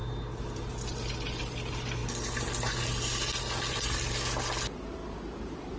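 Egg whites sizzling in a hot nonstick frying pan. The sizzle builds to a loud hiss, has one sharp click partway through, and cuts off suddenly about four and a half seconds in.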